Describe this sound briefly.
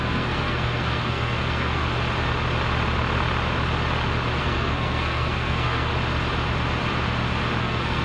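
Compressor running steadily: a constant deep motor hum under an even mechanical hiss, with no change in speed or load.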